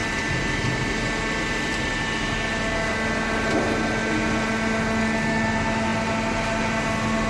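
Hydraulic cardboard baler running: its motor and hydraulic pump give a steady hum with several held tones.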